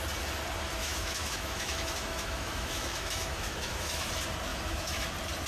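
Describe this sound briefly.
Freight cars of a Union Pacific manifest train rolling past: a steady rumble of steel wheels on rail with clickety-clack over the rail joints, and a thin steady wheel squeal running through it.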